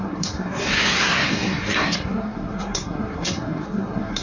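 A thin knife blade scoring a bar of soap in a criss-cross grid: a handful of crisp, sharp clicks as the blade bites into the soap, and a louder scraping hiss about a second in as it is drawn through.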